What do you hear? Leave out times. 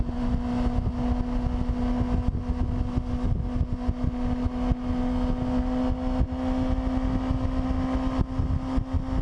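A Suzuki GSX-R600's inline-four engine runs at a steady cruise and slowly gains revs, with wind and road noise underneath.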